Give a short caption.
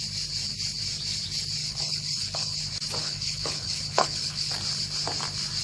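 Steady, high-pitched chirring of insects in a summer outdoor ambience.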